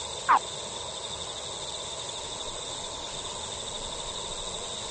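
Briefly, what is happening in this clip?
Outdoor evening ambience: a steady high-pitched insect chorus, with a few brief sharp calls.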